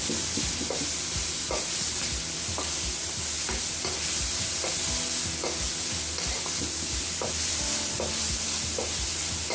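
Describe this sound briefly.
Sliced onions sizzling in hot oil in a kadai as they are sautéed soft, with a steady hiss. A plastic spatula stirs them, scraping and tapping against the pan at irregular moments.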